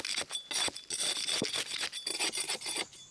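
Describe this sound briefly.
Short-handled hoe chopping and scraping into packed sandy soil, stroke after stroke.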